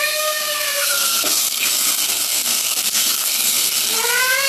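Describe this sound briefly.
Sliced onions frying in hot oil in a steel pan: a steady sizzle that grows louder.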